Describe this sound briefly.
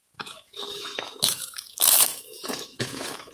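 Close-up chewing and mouth sounds of people eating rice and curry by hand: soft smacks and clicks.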